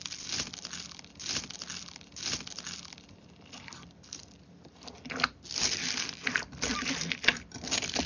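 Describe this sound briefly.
Slime being squeezed, pressed and folded by hand, giving irregular squelching crackles and pops.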